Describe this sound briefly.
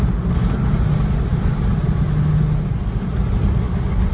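Steady road noise heard inside a vehicle cabin at motorway speed: a continuous low rumble of tyres and engine with a haze of wind noise over it.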